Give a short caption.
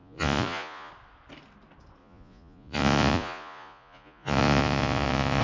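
Palmetto State Armory AKV 9mm carbine bump-fired from the shoulder in four rapid strings of shots.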